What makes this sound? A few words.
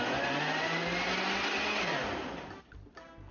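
blender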